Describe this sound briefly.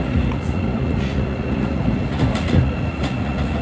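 Cabin noise of a Thameslink Class 700 electric multiple unit on the move: a steady low running rumble with irregular knocks from the wheels and track, and a faint steady whine above it.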